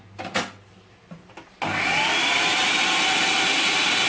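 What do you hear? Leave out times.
Plastic clicks and knocks as a food processor's lid and feed-tube pusher are fitted.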